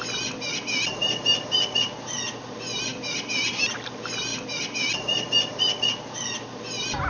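Small birds chirping over and over in quick, repeated phrases. About six and a half seconds in, wavering, sliding wolf howls begin over a low rumble.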